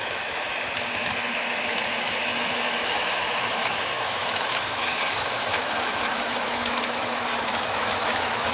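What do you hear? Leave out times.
HO-scale model train running past, Southern Pacific GP9 and SD7 diesel models pulling mail and express cars: a steady rattle of small metal wheels on the track with scattered light clicks.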